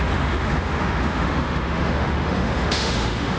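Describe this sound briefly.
Heavy road traffic: lorries, tractor-trailers and cars passing close by, with a steady low engine rumble and engine notes that rise slowly as trucks pull away.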